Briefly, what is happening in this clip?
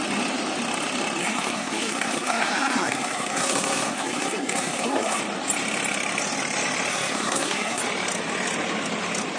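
Mahindra 575 DI tractor's four-cylinder diesel engine running steadily as the tractor pulls a tipper trolley with its bed raised, dumping a load of soil.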